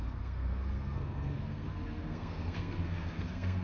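Steady low engine rumble of a running motor vehicle, its pitch shifting slightly.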